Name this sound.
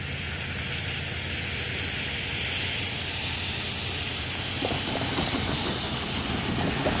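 vehicle engine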